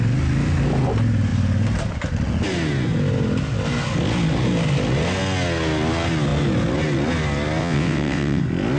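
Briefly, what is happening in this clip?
Enduro dirt bike engines revving hard at close range, the pitch climbing and falling again and again as the throttle is worked.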